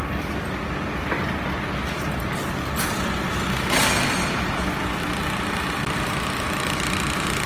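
Steady low hum of a laser welding machine's cooling fans and chiller running, with a couple of faint clicks midway.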